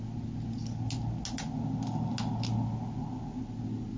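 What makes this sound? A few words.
plastic pick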